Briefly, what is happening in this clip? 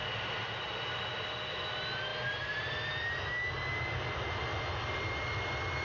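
Boeing 767 twin turbofan engines (General Electric CF6) spooling up for takeoff.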